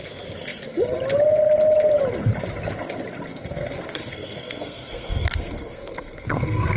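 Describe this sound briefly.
Scuba diver's hummed 'whale call' made underwater through the regulator, used to attract a whale shark.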